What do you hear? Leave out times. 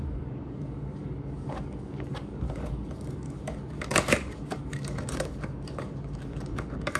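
Packaging being handled: a cardboard box and its insert and a clear plastic blister tray are turned over and pulled apart, giving scattered taps, clicks and crinkles, with a few sharper clicks, over a low steady hum.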